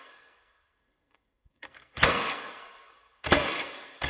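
Milwaukee M18 cordless framing nailer firing three times in the second half, a little over a second apart. Each shot is a sharp bang that dies away over about a second. The 3.5-inch ring-shank nails are not sinking into the dense pallet oak: they bend over and stand proud, "not even close".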